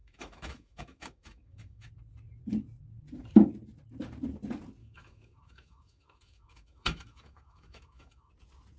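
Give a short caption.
Scattered clicks, knocks and rustling from hand work fitting PVC electrical conduit and its clips against a brick wall.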